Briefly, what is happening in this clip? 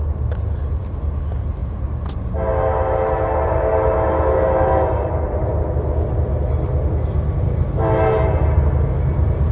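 CSX diesel freight locomotive's multi-chime air horn sounding several long and short blasts for a grade crossing as the train approaches, over a low engine rumble that grows louder.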